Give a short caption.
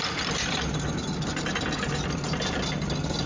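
Jäger KMM wire crimping machine running steadily.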